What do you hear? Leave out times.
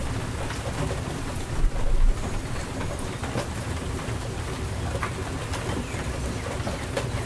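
Steady rain falling in an even hiss.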